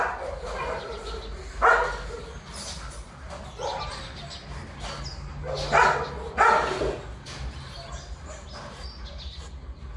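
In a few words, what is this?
dog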